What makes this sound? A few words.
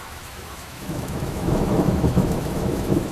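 rain ambience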